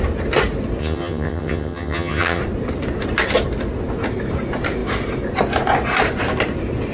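Handling noise from a plastic portable monitor being held and fitted against a laptop lid: scattered soft clicks and rubs, about a dozen, over a steady low room hum.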